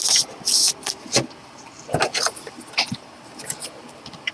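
Thin clear plastic card sleeve crinkling in two short bursts in the first second, then scattered light ticks and taps as a trading card is handled and slid into it.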